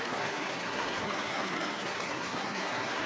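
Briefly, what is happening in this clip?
Countless firecrackers going off at once in a dense, unbroken crackle.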